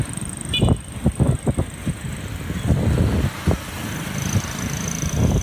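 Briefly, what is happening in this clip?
Road traffic heard from a moving bicycle.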